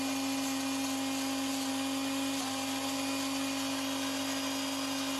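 Philips countertop blender running at one steady speed, blending red chillies into a wet paste, with an even motor hum and whirr.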